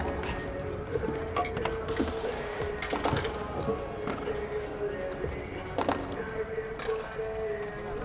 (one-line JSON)
{"title": "Bellevue Park, Bindermichl Tunnel, Linz - scooter and skater area", "date": "2020-09-08 17:20:00", "description": "kids and youngsters practising with scooters\n(Sony PCM D50)", "latitude": "48.27", "longitude": "14.30", "altitude": "277", "timezone": "Europe/Vienna"}